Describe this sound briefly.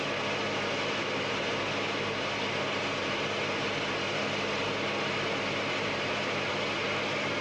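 Cockpit noise inside a Tupolev Tu-22 jet bomber: a steady rushing din with an even low hum underneath.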